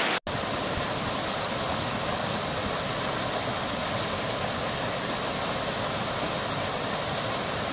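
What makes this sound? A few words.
waterfall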